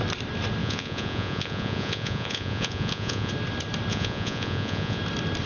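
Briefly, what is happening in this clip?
A 2.5 mm Phillips screwdriver is backing out the heatsink screws on a laptop motherboard, making scattered light clicks and ticks. Underneath is a steady background hum with a faint high steady tone.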